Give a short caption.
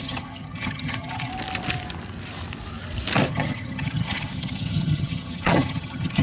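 Handling sounds while seasoning ribs: rub shaken from a plastic shaker bottle and butcher paper crinkling under the meat.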